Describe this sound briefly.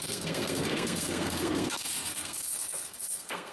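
A lift's wooden car door and manual landing door being pushed open and swung shut.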